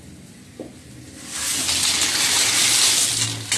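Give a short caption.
A colander of freshwater snails (tutut) is tipped into a wok of boiling broth.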